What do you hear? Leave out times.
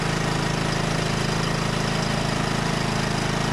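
Briggs & Stratton Intek 21 hp single-cylinder engine on a riding mower running steadily, firing again now that the no-spark fault is cured with a new ignition armature and spark plug.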